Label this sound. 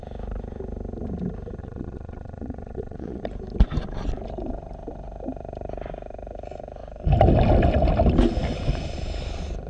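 diver breathing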